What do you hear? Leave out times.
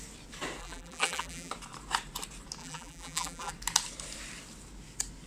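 Hands handling a smartphone's retail box and accessories.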